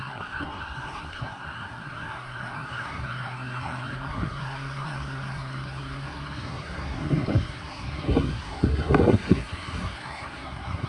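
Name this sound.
siren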